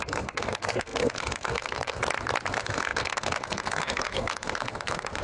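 Sideline spectators clapping close to the microphone, a dense, irregular run of hand claps that goes on throughout and eases near the end.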